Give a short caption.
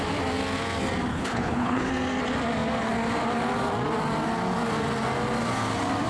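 Engines of several autocross touring cars revving hard at once, their pitches overlapping and repeatedly rising and dropping with throttle and gear changes as the pack races past.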